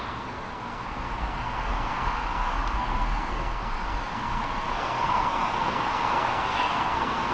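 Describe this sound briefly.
Street traffic.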